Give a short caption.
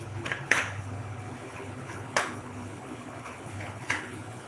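Kitchen clatter of cookware and utensils during roti making: scattered sharp knocks and clinks.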